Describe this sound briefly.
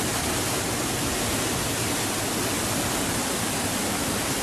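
Loud, steady rush of a large waterfall, Teerathgarh Falls on the Kanger River, pouring into its plunge pool at close range.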